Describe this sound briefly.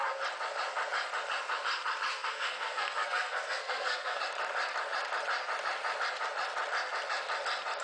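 Sound system of an MTH O-gauge Santa Fe 4-8-2 L-3 Mohawk model steam locomotive chuffing in a quick, even rhythm as the train runs, mixed with clatter from the wheels on the track.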